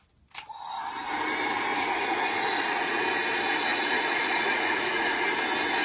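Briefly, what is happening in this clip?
Revlon dryer brush, its brush head removed, used as a blower.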